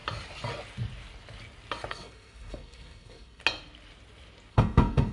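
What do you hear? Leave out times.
Onions frying in a pot while a wooden spoon stirs them, with scattered knocks and clatter of cookware and utensils.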